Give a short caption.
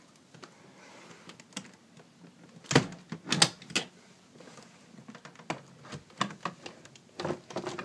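A window being closed: irregular clicks and knocks from its handle and frame.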